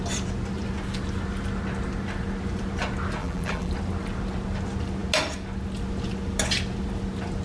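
Metal fork stirring and scraping lobster meat sautéing in butter in a skillet, with a few sharp clicks of the fork against the pan, the loudest about five seconds in. A steady low hum runs underneath.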